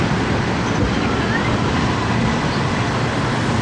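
Steady city road traffic: cars, taxis, buses and scooters passing, a continuous rumble heaviest in the low end. A brief knock sounds about a second in.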